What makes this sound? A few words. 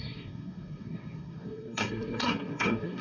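frying pan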